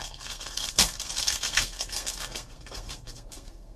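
Foil trading-card pack wrapper crinkling as it is torn open, then cards being handled and slid against one another: a quick run of small clicks and rustles, with one sharp crackle about a second in, thinning out near the end.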